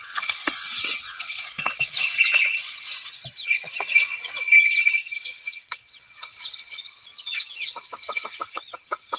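Birds chirping and calling in short, scattered notes, with a quick run of short clucking calls at about seven a second near the end.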